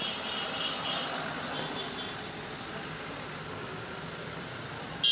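Road traffic with a bus engine running close by, and a short, loud high beep about five seconds in, after which the engine noise drops away.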